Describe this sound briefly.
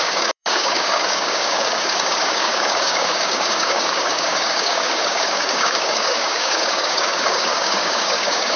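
Steady babbling of a stream flowing and splashing over rocks.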